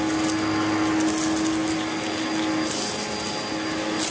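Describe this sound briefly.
Hoover WindTunnel upright vacuum cleaner running on carpet.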